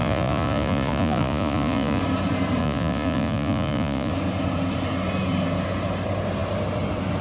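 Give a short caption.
Bimo Extreme rice combine harvester running steadily under load as it cuts and threshes ripe rice: its engine drone with a constant low hum, and the header and threshing works turning.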